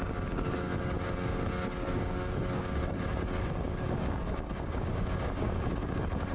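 Small tiller-steered outboard motor running at speed, driving a small aluminium boat, with wind on the microphone. The sound cuts off abruptly near the end.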